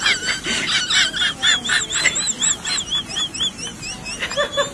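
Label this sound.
animal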